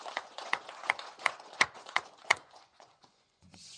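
A small group applauding, with one pair of hands near the microphone clapping loudly and evenly, about three claps a second. The applause dies away about three seconds in.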